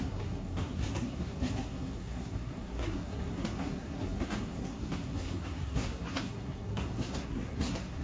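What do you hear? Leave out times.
Long Island Rail Road Bombardier M7 electric commuter cars rolling past, wheels clattering over rail joints in a steady run of clicks over a low rumble and hum.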